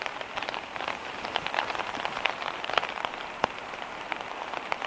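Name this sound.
rain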